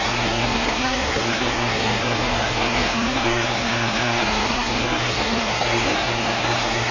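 Steady hiss with a low electrical hum underneath, unchanging throughout: workshop background noise with no tool or engine sound.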